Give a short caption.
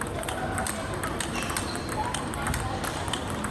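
Table tennis rally: the ball clicking off the rackets and bouncing on the table in quick, repeated strokes, with voices murmuring in the background.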